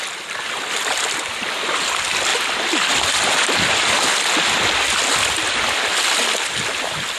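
Small waves washing and splashing onto a sandy shoreline, a steady hiss of water that swells louder from about one and a half seconds in.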